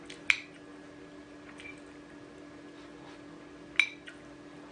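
Metal spoon clinking and scraping against a ceramic plate while scooping rice: two sharp clinks with a short ring, about half a second in and near the end, with lighter taps between. A steady low hum runs underneath.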